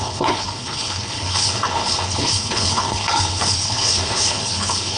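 Chopped onions sautéing in hot oil, sizzling steadily as a spatula stirs them around the pan, with a couple of sharper scrapes or taps about half a second in and about three seconds in.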